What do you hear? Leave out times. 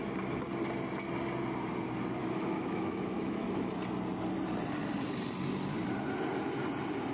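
JCB 3DX backhoe loader's diesel engine running as the machine works soil with its front bucket, its note rising and falling several times as it is revved.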